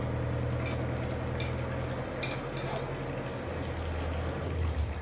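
A metal spatula stirring a thick curry in a wok, with a handful of short scrapes and clinks against the pan, over a steady low hum.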